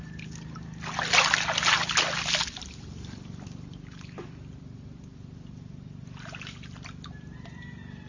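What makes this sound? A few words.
water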